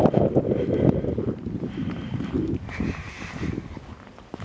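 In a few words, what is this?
wind noise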